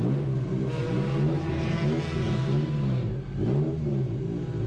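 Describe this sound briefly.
Honda Civic race car's four-cylinder engine idling, with repeated throttle blips that send the revs up and back down.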